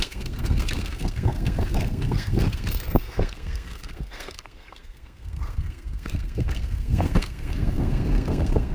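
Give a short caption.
Downhill mountain bike (Specialized Demo 8) running down a dirt trail: steady tyre noise on the dirt with frequent knocks and rattles from the bike, and wind on the microphone.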